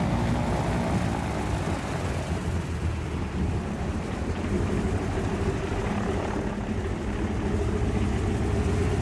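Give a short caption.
Antonov An-2's nine-cylinder Shvetsov ASh-62 radial engine running on the ground with the propeller turning, on its first run after being installed. It runs steadily, and its note shifts a few times.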